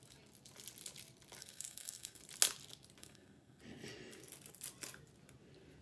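Plastic and paper packaging crinkling and tearing as a kitchen timer's package is pulled open by hand, with one sharp crack about two and a half seconds in.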